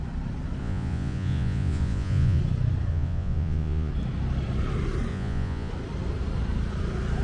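Road traffic dominated by a heavy truck's engine, a low rumble that swells as the truck draws alongside, loudest about two seconds in, mixed with motorcycle engines.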